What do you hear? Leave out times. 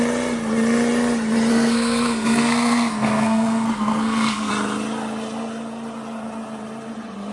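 Pickup truck engine held at high, steady revs through a burnout, tyres spinning against the pavement.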